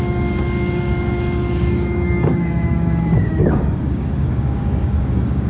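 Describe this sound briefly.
A Piper PA46's nose landing gear extends under hydraulic power.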